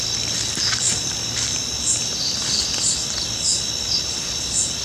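Insects chirping: a steady high-pitched drone with a high chirp repeating about twice a second.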